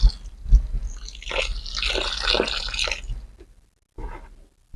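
Water pouring from a plastic watering can onto loose soil, splashing and soaking in to wet the ground around an earth rod. It stops after about three seconds, followed by a few faint small sounds.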